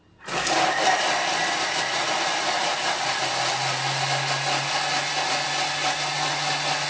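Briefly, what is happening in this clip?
Thermomix running at its top blending speed (speed 10), grinding fresh curry paste ingredients with oil and water.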